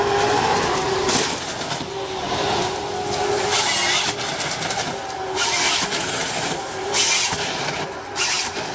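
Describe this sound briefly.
Wheeled forestry harvester at work: its engine runs with a steady held tone under the hydraulic felling head, with frequent sharp cracks and knocks of wood and branches as trees are gripped, cut and fed through the head.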